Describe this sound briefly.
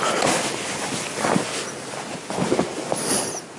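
Bare feet shuffling and stepping on a foam mat and karate uniforms rustling as two people move through a partner drill, with a few short soft thuds of contact.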